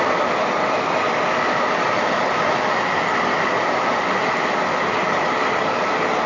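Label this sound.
hair dryer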